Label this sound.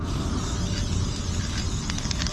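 spray can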